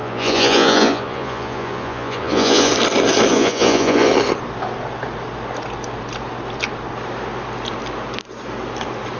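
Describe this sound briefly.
Bibim-guksu noodles being eaten.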